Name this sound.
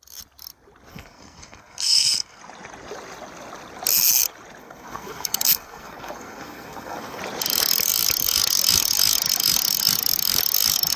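fishing reel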